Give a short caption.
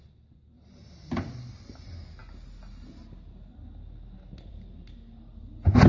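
Aerosol can of Startpilot starting fluid hissing in three sprays into the gap between tire bead and rim.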